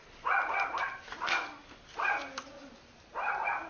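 A dog yelping three times, about a second apart, with a sharp click of plastic about one and a half seconds in as the white iPhone docks are handled.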